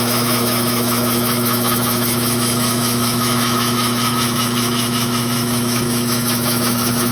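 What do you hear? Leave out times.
A wood lathe running with a steady motor hum while an abrasive strip is held against the spinning segmented pen blank, a continuous rushing rub of sanding.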